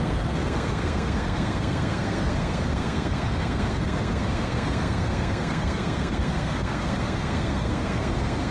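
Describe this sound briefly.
Steady, even rushing noise of a large waterfall's falling water.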